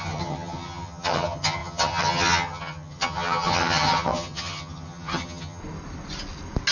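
Metal wood-chip tray scraping and clattering as it is slid out of a gas smoker's firebox, in several short bursts.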